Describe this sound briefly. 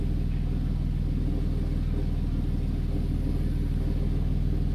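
2009 Toyota Camry's 3.5-litre 2GR-FE V6 running steadily, heard from inside the cabin. The engine is misfiring, with stored codes for a cylinder 1 misfire and random multiple misfires; diesel in the tank is suspected.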